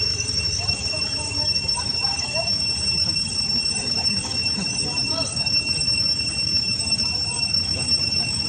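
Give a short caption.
A steady, high-pitched insect drone, unbroken, over a low background rumble.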